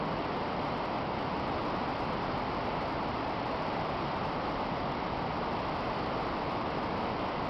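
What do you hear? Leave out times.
Whitewater rushing over a rock ledge in a river at high water, a loud, steady wash that holds even throughout.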